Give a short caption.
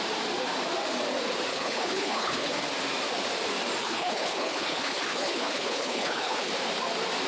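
Steady rushing of falling water, like an artificial waterfall in a planted enclosure, with indistinct voices murmuring in the background.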